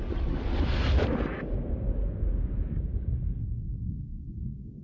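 A loud rushing, rumbling noise like wind or surf that starts abruptly and fades away; its hiss drops out about a second in, leaving a low rumble that dies down.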